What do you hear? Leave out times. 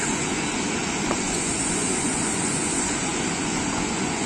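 Steady rushing of small waves breaking on a sandy beach.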